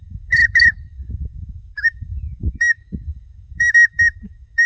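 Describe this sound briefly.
A Land N Gear 6-in-1 duck whistle, the multi-species whistle for drake mallard, pintail, teal and wigeon calls, blown in a run of short whistled peeps, singly and in quick pairs and triplets.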